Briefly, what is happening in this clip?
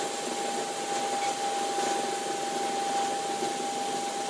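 Bell 430 twin-turbine helicopter heard from inside the cockpit on final approach: steady engine and rotor noise with a constant high whine running through it.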